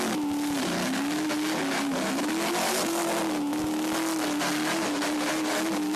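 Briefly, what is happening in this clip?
Race supertruck's engine revving hard in a burnout, its tyres spinning on dirt, the pitch swinging up and down as the truck circles.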